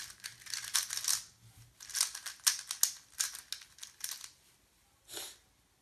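A plastic 3x3 speedcube being turned quickly in the hands: rapid clicking and clacking of the layers in quick bursts for about four and a half seconds, followed by one short rushing noise about five seconds in.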